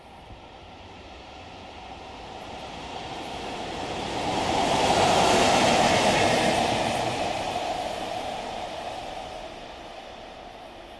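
Two coupled JR EF81 electric locomotives running light pass by at speed. Their wheels and running gear rumble, growing louder as they approach, loudest about five and a half seconds in as they go past, then fading away.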